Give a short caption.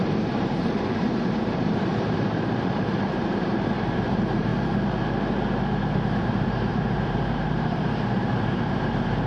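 Hanson aggregate hopper wagons of a freight train rolling past on the through line: a steady, loud rumble of steel wheels on the rails.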